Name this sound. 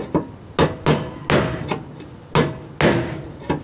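hammer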